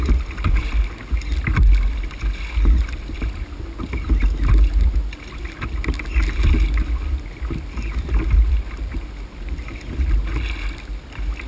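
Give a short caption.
Choppy sea water slapping and sloshing against a kayak hull.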